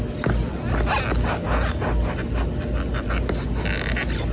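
Sneaker and skateboard scuffing and rustling on lawn grass as the board is positioned for a kickflip, with a sharp knock about half a second in and a lighter click about three and a half seconds in.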